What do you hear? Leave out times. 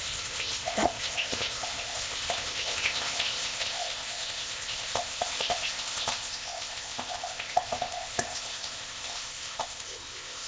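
Potatoes sizzling steadily as they fry in hot oil.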